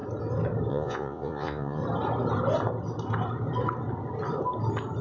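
Outdoor ambience of a busy pedestrian street at night: a steady noisy murmur with scattered clicks and knocks.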